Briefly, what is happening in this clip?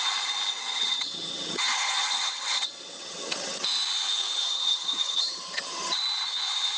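Woodworking machines cutting hardwood.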